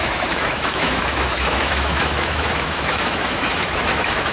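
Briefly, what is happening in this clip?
Steady rain pattering on wet paving and gravel.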